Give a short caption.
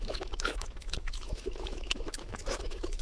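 Close-up mouth sounds of someone eating raw shrimp: repeated wet smacks, sucking and chewing.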